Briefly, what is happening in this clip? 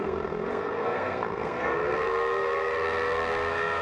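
Yamaha Mio Sporty scooter's big-bore, stroked single-cylinder engine (63 mm bore, 3 mm stroker crank) under hard acceleration.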